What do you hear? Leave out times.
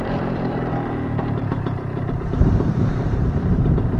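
Paramotor engine running at a steady idle, with a few brief louder rushes of noise.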